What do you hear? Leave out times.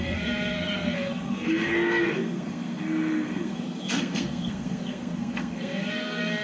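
Dairy calves mooing: about nine separate calls, some in quick pairs, over a steady low hum.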